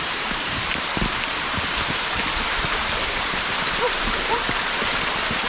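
Footsteps of hikers in rubber boots on a wet, rocky rainforest trail, irregular soft thumps over a steady hiss of forest background, with two short faint chirps about four seconds in.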